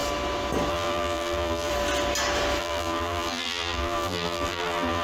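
Plasma-cut sheet-steel grill panels clanking and scraping as they are slotted together by hand: a handful of sharp metal knocks, the loudest about three and a half seconds in, over a steady shop hum.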